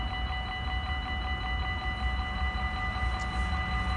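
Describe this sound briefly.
Dutch automatic level-crossing bells ringing steadily at several pitches while the half-barriers come down, warning of an approaching train.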